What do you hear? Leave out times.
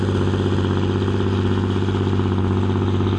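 John Deere 8530's straight-piped six-cylinder diesel running hard and steady, holding one constant pitch as the tractor drags a weight sled down the pulling track under full load.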